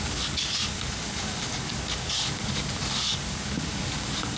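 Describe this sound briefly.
Pencil scratching faintly across taped-down watercolor paper in short, irregular sketching strokes.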